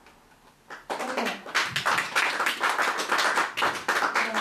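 Audience applauding, many hands clapping, starting about half a second in.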